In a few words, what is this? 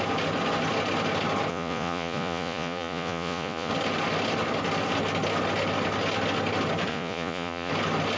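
drill press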